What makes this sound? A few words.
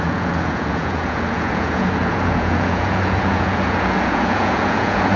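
road traffic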